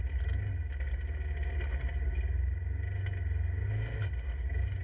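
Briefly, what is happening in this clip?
Polaris RZR 1000 side-by-side's engine running at low speed, the rumble swelling and easing with repeated blips of throttle as it crawls over rocks. Occasional knocks and scrapes as the tyres and chassis meet rock.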